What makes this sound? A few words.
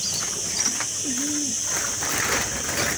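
dove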